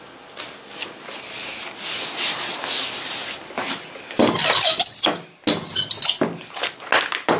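Leather pieces being slid and pressed down by hand on a plastic cutting board: a soft rustling slide, then from about halfway a string of short, sharp squeaks and crackles.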